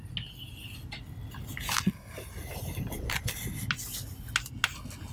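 Chalk tapping and scraping on a blackboard in short strokes as a graph is drawn, over a steady low room hum.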